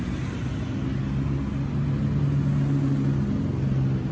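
Street traffic: a motor vehicle engine running close by with a steady low hum. It swells through the middle and eases off near the end.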